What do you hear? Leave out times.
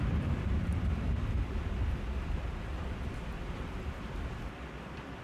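Shinkansen bullet trains passing through a station at high speed in the rain, a rushing noise of wheels and air. A 500 series passes first.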